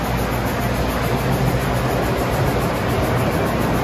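Steady rumbling hiss of O gauge model trains running around a large layout, with a low hum underneath.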